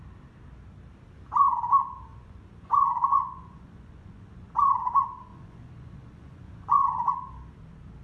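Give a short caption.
Zebra dove cooing its rolling challenge call, the tandang.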